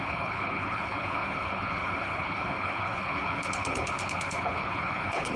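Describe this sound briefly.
Steady hiss and hum over a pan of creamy bacon and mushroom sauce simmering on a gas hob.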